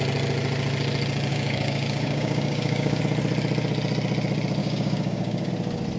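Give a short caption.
Engine of a GAZ-66 army truck running steadily with an even hum while it tows a van on a rope.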